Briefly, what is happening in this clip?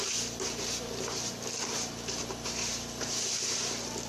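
A hand rubbing and crumbling tapioca starch moistened with water in a plastic bowl: irregular soft rustling and patting with small ticks and a few louder swells of scraping.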